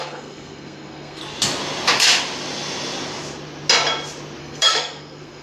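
Metal pans being handled on a stovetop: four separate clanks, the later ones with a brief metallic ring, over a steady low hum.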